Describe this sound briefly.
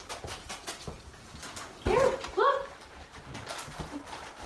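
Wrapping paper crinkling and tearing in short, scattered crackles as a dog rips into a present, with a few brief exclamations from a person.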